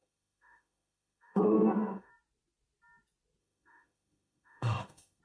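Necrophonic ghost-box app playing through a phone speaker. Faint beeping tones repeat under a second apart, with a short, chopped voice-like burst about one and a half seconds in and a briefer one near the end.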